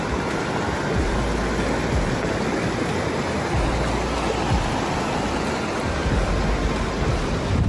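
Mountain creek rushing over rocks in white water, a steady rush of water. A brief low thump comes near the end.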